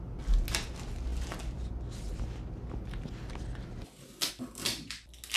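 Unboxing rustle: packing tape being peeled off and plastic wrap crinkling. There are scattered short rips and rustles, which grow louder about four seconds in.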